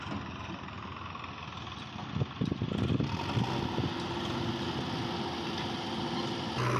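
Diesel farm tractor engines running at a sand pit, with a few knocks about two and a half seconds in. A steady engine tone holds from about three and a half seconds in, and the engine noise grows louder near the end.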